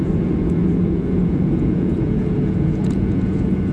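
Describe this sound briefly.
A Boeing 737's turbofan engines running at taxi power, heard from inside the cabin.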